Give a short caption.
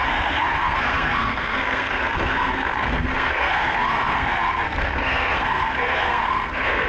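Onboard sound of a Hyper 10SC electric short-course RC truck racing on dirt: its Castle 3800KV brushless motor and drivetrain whining, the pitch rising and falling with the throttle, over a constant rumble and knocking from the chassis and tyres over the bumps.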